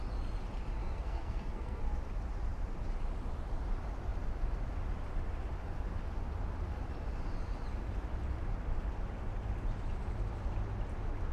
kyu shiba-rikyu gardens, tokyo - helicopter
Tokyo, Japan